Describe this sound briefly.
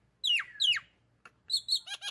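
Common myna (jalak nias) calling in a string of bursts.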